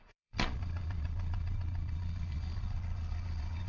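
Mk2 Volkswagen Golf GTI engine idling, a steady low drone that comes in abruptly about half a second in. The owner still feels a little judder after moving the camshaft timing, and thinks it could just be the ignition timing.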